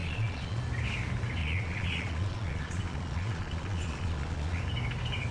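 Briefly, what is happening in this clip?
Male house finch singing: long runs of quick, high warbling notes and rising slurs, with short pauses between phrases, over a steady low hum.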